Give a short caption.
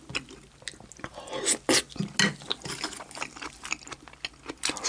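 Close-miked chewing of a mouthful of curry rice and kimchi, with wet mouth clicks and smacks.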